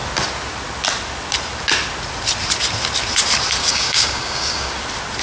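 Basketball trading cards being slid and flicked through in the hands: a scattering of faint, short ticks and scrapes of card against card.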